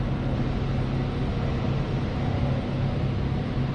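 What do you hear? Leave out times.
Steady airport terminal background noise: a constant low hum under an even wash of noise, with no single event standing out.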